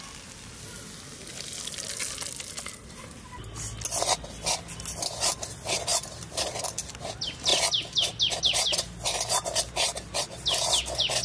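A metal spatula scraping quickly and repeatedly against an aluminium kadai as the cooked cabbage ghonto is scraped out. It is faint at first, and the scraping starts about three and a half seconds in, in quick runs of strokes with short squeaky edges.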